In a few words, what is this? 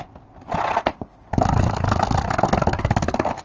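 knife scraping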